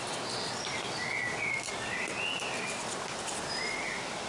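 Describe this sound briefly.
Carving knife cutting a notch into a green stick.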